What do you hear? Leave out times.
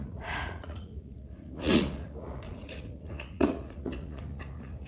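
Close-up eating sounds: a person chewing canned corn spooned from the can, with several short sharp sounds.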